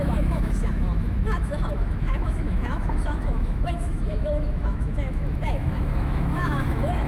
Freedom Plaza, Taipei City - Opposition to nuclear power
Famous writer, speech, Opposition to nuclear power
Binaural recordings
9 August 2013, ~21:00